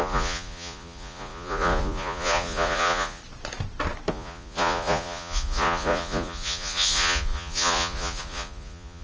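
Foil wrapper of a trading-card pack being crinkled and torn open by hand, in scattered irregular crackles that are loudest a little past halfway.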